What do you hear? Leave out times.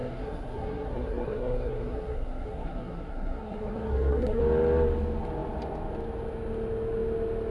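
Porsche 981 Cayman S's flat-six engine through a Soul Performance aftermarket exhaust, driving up a mountain grade.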